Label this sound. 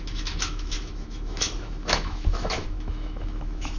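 screwdriver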